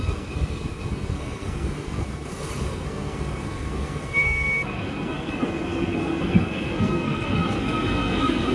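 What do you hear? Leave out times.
Merseyrail Class 777 electric multiple unit at the platform, giving a steady high electric whine over a low rumble.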